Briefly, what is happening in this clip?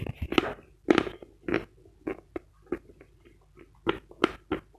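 Close-up crunching and chewing of dry Vatutin lump chalk, picked up by a small microphone held against the jaw.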